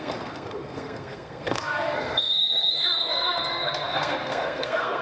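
A sports whistle blown in one long, steady blast of about two seconds, starting about two and a half seconds in and ending a football play. Players and onlookers talk in the background, and there is a single sharp smack just before the whistle.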